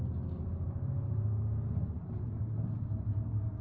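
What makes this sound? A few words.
bus engine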